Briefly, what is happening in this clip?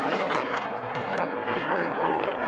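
F-16 fighter jet in flight.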